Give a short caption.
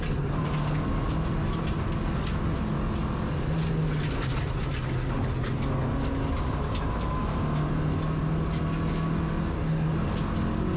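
Opel Rallye Kadett rally car's engine heard from inside the cabin.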